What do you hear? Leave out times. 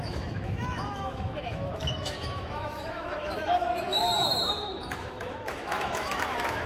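A basketball dribbled on a hardwood gym floor, with players' and spectators' voices echoing in the hall.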